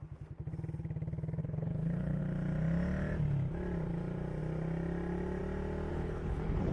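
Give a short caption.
Motorcycle engine running at low speed with an even, fast throbbing pulse.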